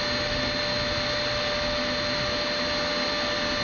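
Vacuum cleaner running steadily with a constant whine, its hose sucking up debris from the carpeted boat seat platform after bolt holes were drilled.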